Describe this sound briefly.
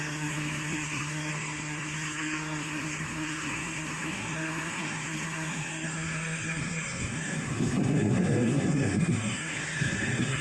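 Motor grader's diesel engine running steadily as the machine drives on a dirt track, with a wavering high whine above the engine note.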